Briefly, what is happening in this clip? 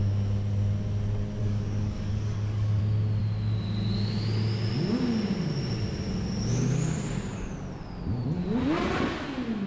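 Duramax LLY 6.6-litre V8 turbodiesel with a 64 mm turbo and 3-inch downpipe, in a GMC Sierra driving by on several passes: a loud, high turbo whistle rises and falls with the throttle over the diesel's hum.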